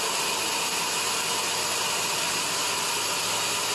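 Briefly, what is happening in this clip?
Large band-saw headrig running and ripping a jackfruit log lengthwise, a steady machine and blade-in-wood noise.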